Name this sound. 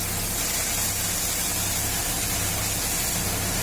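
pressure washer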